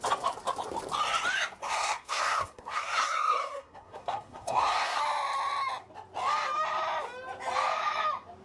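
A country (nati) rooster squawking loudly over and over as it is grabbed from its cage and held, with wings flapping between the calls.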